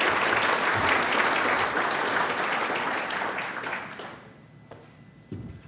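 Audience applauding, a dense patter of many hands clapping that dies away about four seconds in. A soft knock follows near the end.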